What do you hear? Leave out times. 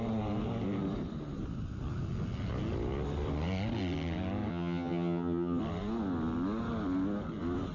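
KTM 250 motocross bike's engine heard onboard, revving hard, its pitch climbing and dropping again and again as the rider accelerates, shifts and backs off.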